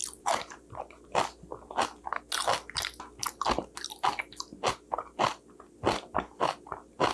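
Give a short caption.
Close-miked chewing of fresh napa cabbage kimchi with steamed sweet potato, the crisp cabbage crunching between the teeth.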